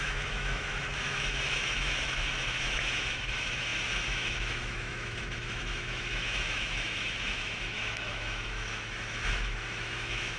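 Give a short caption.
Motorcycle engine running at a steady cruise, heard from on the bike with wind and road noise rushing past.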